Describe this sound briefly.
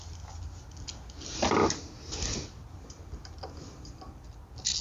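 Small clicks, scrapes and light rattles of a screwdriver working the terminal screws of a GFCI outlet held in the hand.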